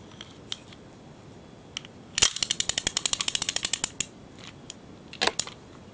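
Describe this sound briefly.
Intrepid Super Twin fixed-spool reel being handled, with scattered small clicks and knocks of its parts.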